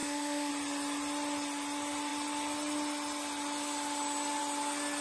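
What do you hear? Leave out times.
Bosch plunge router on a flattening sled running steadily with a high whine while its bit surfaces a walnut and epoxy chessboard.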